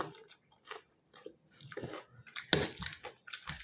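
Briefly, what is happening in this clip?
Close-up eating sounds of a person chewing and biting Maggi instant noodles, with many short wet clicks and smacks.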